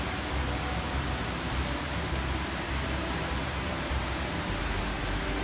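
Large waterfall in high, muddy flow, pouring over a rock ledge: a steady, loud rush of falling water.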